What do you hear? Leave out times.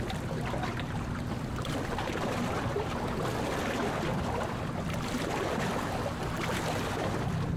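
Harbour tour boat's engine running with a steady low hum, under a wash of water and wind noise.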